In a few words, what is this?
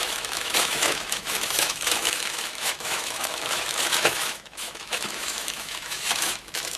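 paper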